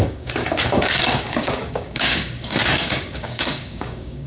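Map puzzle pieces being handled and knocked together: a run of irregular clicks and clatters, the loudest about two seconds in.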